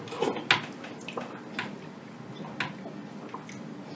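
Spoons clicking lightly against bowls of beans as two people eat, a few scattered clicks over quiet room tone.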